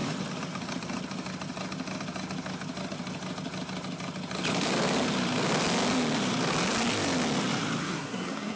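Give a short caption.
A 1974 VW Beetle's 2010cc air-cooled flat-four stroker engine on dual Weber IDF 44 carburettors, idling steadily through a four-tip exhaust.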